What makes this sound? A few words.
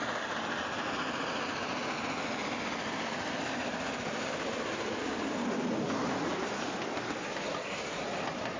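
steam train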